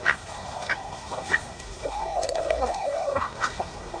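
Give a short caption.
Domestic hens pecking.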